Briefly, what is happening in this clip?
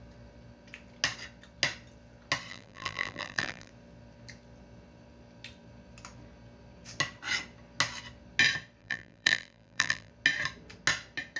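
A metal spoon and fork clinking and scraping against a plate of rice in irregular clusters of sharp clicks, with short scrapes in between, during a meal.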